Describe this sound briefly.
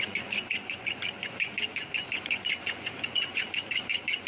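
Two raw eggs being beaten in a glass bowl with a metal utensil.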